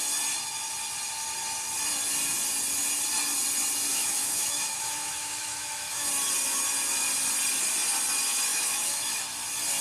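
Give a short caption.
Table saw running and ripping a long rough-sawn board lengthwise into narrow strips along the fence. The blade noise is loud and continuous, easing off briefly several times as the board is repositioned and fed on.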